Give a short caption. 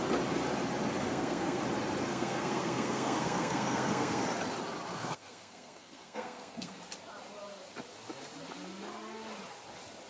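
Engine noise from a square-body Chevrolet pickup.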